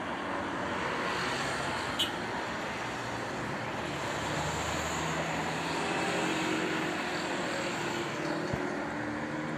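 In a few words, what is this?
aircraft and traffic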